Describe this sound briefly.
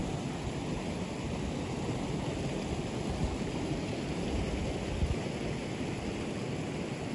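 Rushing river water, a steady even rush.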